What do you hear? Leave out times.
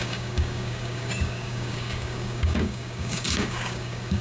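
Chef's knife cutting a sweet Vidalia onion on a plastic cutting board: about seven irregular knocks as the blade goes through and meets the board.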